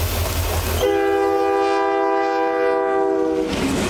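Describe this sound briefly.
Diesel freight locomotive sounding its multi-chime air horn in three blasts, long, short, long, over the throb of its engine.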